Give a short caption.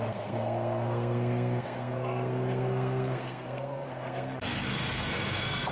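Ford Sierra Cosworth rally car accelerating hard on a gravel stage.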